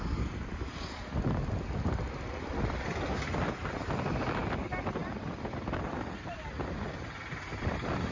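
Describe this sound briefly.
Wind rushing and buffeting over the microphone on a moving two-wheeler, with engine and road noise underneath, loud and gusty.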